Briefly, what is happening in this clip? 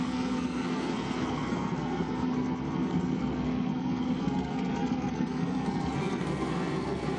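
Kubota 3.3 L four-cylinder turbo diesel of a compact track loader running steadily at a constant speed.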